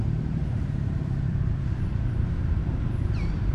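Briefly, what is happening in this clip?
Steady low rumble of an engine running.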